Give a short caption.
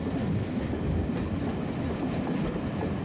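GWR 64XX class 0-6-0 pannier tank steam locomotive No. 6430 pulling away with its train.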